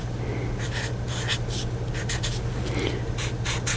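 Felt-tip marker drawn across paper in a series of short, separate strokes, marking arrowheads and letters on a hand-drawn graph.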